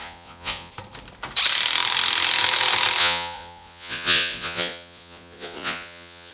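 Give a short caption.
A power tool runs in three bursts.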